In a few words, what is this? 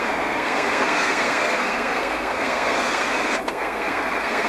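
floodwater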